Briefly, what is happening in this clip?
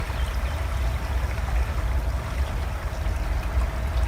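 River water flowing and trickling, faint and steady, over a low rumble.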